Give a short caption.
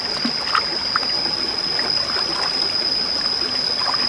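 Shallow stream running over rocks, with small splashes and wet rubbing as yams are scrubbed by hand in the water.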